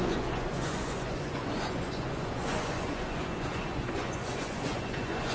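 Steady low rumble and hiss of a large airport terminal hall, with a soft high swish repeating about every two seconds.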